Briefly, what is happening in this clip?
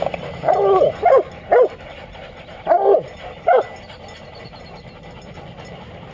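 Young coonhounds barking treed, heads up at quarry raised in a tree: a dozen or so short barks and bawls, singly or in quick pairs.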